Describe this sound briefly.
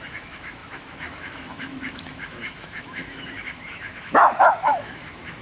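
A small dog barking in short bursts.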